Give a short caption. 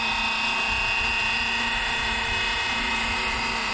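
Battery-powered RC scale helicopter on Bell 206 V2 mechanics, running with a steady whine of its electric motors and rotor while it lifts off and hovers low.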